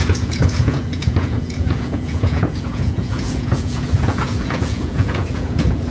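Stockholm metro train running as it pulls out of a station, heard from inside the car: a steady low rumble and hum, with many irregular clicks and knocks from the wheels on the track.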